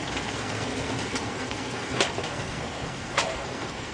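Steady rain falling, with three sharp ticks of single drops striking close by.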